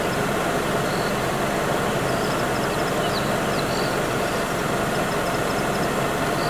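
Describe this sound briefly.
A vehicle engine running steadily.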